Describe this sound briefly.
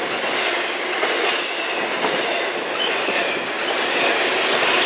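A diesel freight locomotive approaches and passes.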